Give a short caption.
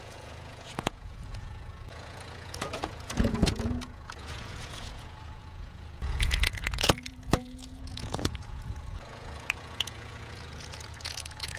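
A car engine idles low and steady while its tyre rolls over and crushes cupcakes and ice-cream cones.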